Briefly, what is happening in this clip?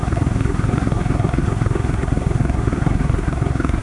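Motorcycle engine running steadily at cruising speed.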